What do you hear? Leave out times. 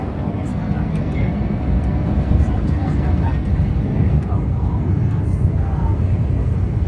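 Jet airliner cabin noise as the plane rolls along the runway for takeoff.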